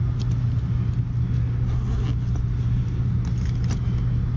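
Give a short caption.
Steady low mechanical hum and rumble, with a few faint clicks over it.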